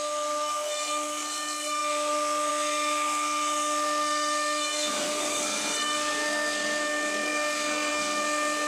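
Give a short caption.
CNC router spindle running at a steady high-pitched whine while its cutter mills the workpiece, with the continuous hiss of cutting over it.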